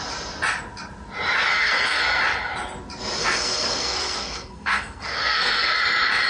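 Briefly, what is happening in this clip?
A woman's slow ujjayi breathing.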